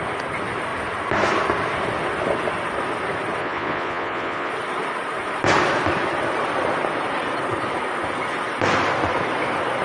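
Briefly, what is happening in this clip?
Aerial firework shells bursting.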